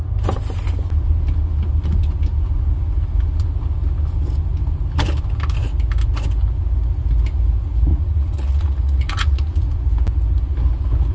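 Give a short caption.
A steady low rumble with a few faint clicks and scrapes, as a tape-wrapped transducer cable is pushed up through a hole in a boat compartment and rubs against its edges.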